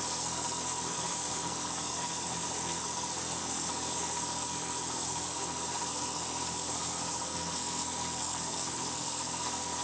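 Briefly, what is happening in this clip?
CNC milling machine cutting aluminium: the spindle and end mill run with a steady high-pitched whine and the rough noise of the cut.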